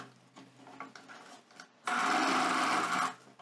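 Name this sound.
sewing machine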